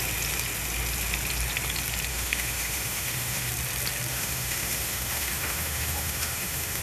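Sliced bitter gourd (karela) frying in hot ghee in an aluminium karahi: a steady sizzle with scattered small crackles.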